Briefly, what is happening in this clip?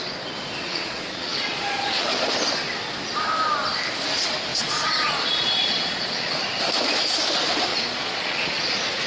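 Outdoor bird sounds: scattered high chirps and a couple of short arching calls over a steady background hiss.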